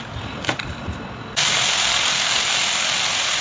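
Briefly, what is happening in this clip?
A few crisp snaps as water spinach (morning glory) stems are broken by hand.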